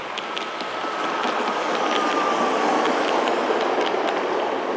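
A 1:22.5-scale garden-railway model train rolling past on the neighbouring track, its running noise swelling and then easing off. The wheels click irregularly over the rail joints, and a thin squeal lasts a couple of seconds.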